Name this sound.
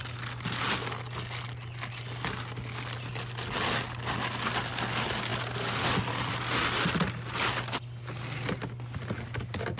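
heater ducting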